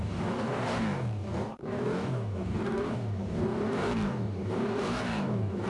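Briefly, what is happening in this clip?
1972 MV Agusta 500cc three-cylinder racing motorcycle engine being revved hard over and over.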